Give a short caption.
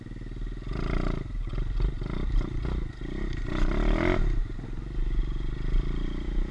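Pit bike engine running and revving along a rough dirt trail, with sharp knocks and clatter as the bike goes over bumps.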